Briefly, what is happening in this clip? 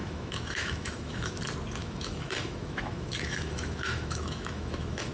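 Close-miked chewing of a mouthful of black sesame seeds and passionfruit: irregular crisp crunches and clicks.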